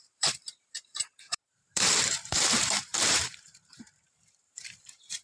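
Dry bamboo and undergrowth snapping and crackling as a knife works among the bamboo stems: three short bursts of crackling with one sharp crack among them, after a few light clicks.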